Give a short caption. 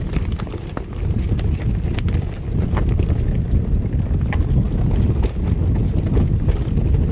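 Mountain bike riding down a rocky trail: the tyres roll and knock over loose stones and the bike rattles, a constant clatter of small knocks over a low rumble.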